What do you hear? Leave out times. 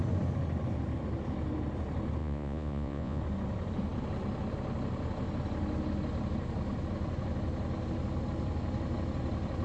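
A NABI 40-SFW transit bus's Caterpillar C13 diesel engine and ZF Ecomat six-speed automatic transmission, heard from the rear seats over the engine.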